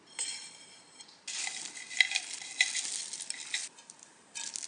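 Granola tipped from a container onto a plate of yogurt and fruit: a dry, crackly rattle of clusters landing, with sharp little clicks, lasting about two seconds. A shorter rattle comes just before it and another near the end.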